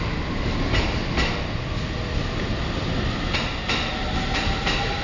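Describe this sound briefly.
JR East E231 series electric train running with a steady rumble, its wheels clicking over rail joints several times.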